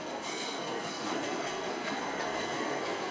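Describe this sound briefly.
Kawasaki R160B subway train on elevated track pulling out and rolling away, a steady rumble of wheels on rail with its wheels squealing in several high steady tones.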